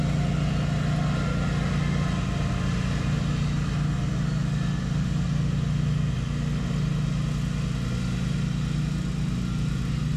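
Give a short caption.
An engine running steadily at a constant speed, with no pauses or changes.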